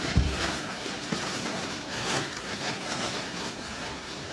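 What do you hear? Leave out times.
Thin clear plastic sheeting rustling and crinkling continuously as it is handled, folded and wrapped around a body.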